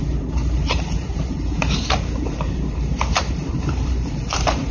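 Paperboard cheesecake box being pried open by hand: scattered crinkles and sharp clicks as the cardboard flap is worked loose, over a low steady hum.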